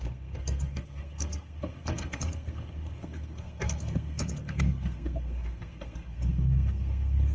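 Typing on a computer keyboard: quick, irregular runs of key clicks with short pauses between words, over a low hum that swells near the end.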